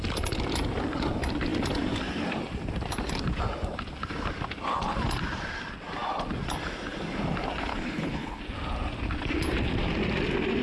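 A mountain bike being ridden hard along a trail: tyres rushing over the ground, and the bike rattling with many sharp clicks and knocks. The noise grows louder for a couple of seconds near the end.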